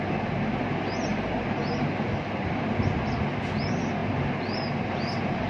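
A nestling bird cheeping while being hand-fed: about ten short, high, rising peeps at irregular intervals. Under them runs a steady hiss and rumble of background noise, which is the louder sound.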